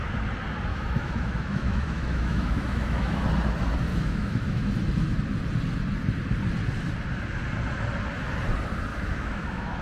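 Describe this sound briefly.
Street traffic noise beside a multi-lane road.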